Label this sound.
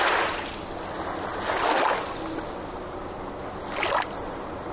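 ocean waves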